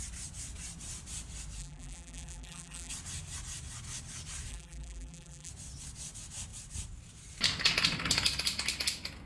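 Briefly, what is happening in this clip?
A cloth rubbing over the metal of an outboard's lower unit, wiping it down with acetone.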